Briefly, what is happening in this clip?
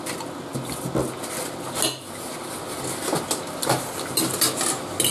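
Knife and fork clinking and scraping on a ceramic dinner plate as food is cut, in scattered sharp clicks.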